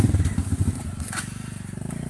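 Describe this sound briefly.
Rusi motorcycle engine working under a load of logs on a dirt trail.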